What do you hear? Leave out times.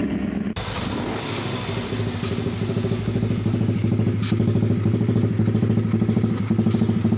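Suzuki Satria FU 150 single-cylinder four-stroke engine idling through an aftermarket slip-on exhaust, its BRT Juken 5 ECU set for 'timing kuda', the Thai-style uneven, loping idle. The beat pulses irregularly, with occasional sharp cracks.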